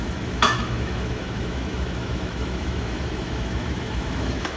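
Steady low kitchen hum, with one sharp metallic clink of cookware about half a second in and a faint click near the end.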